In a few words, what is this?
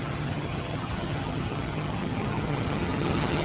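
waterfall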